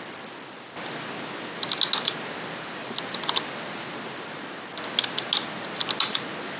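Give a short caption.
Computer keyboard and mouse clicking: short scattered clusters of sharp clicks over a faint steady hiss.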